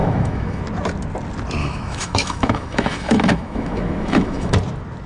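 Light clicks, knocks and rustles of hands working a fishing cart's mesh bag and the plastic cooler inside it, with the sharpest clack near the end.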